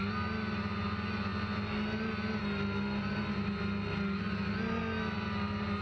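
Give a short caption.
Multirotor drone's electric motors and propellers whining steadily, as picked up by the camera on board. The pitch wavers up and down as the motors adjust speed in flight.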